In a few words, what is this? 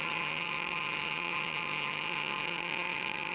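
brush cutter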